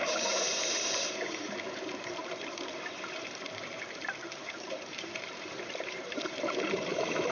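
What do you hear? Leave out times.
A scuba diver breathing through a regulator underwater.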